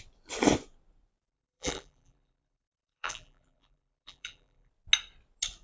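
A person eating stir-fried flat rice noodles close to the microphone: a long slurp about a second in, two shorter slurps after it, then wet chewing smacks and clicks.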